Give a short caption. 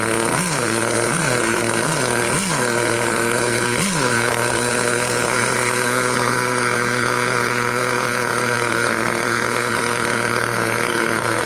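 Traxxas 2.5 two-stroke nitro engine in a T-Maxx running at a steady idle.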